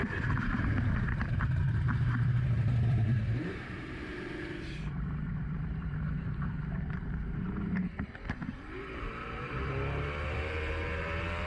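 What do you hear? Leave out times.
Mercury 2.0-litre V6 two-stroke outboard driving a sportboat at speed, with water splashing and slapping against the hull.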